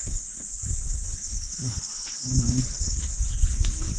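Steady high-pitched drone of insects, with irregular low knocks and rustles close by, the loudest about three and a half seconds in.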